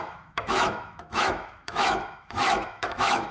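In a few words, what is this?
hand file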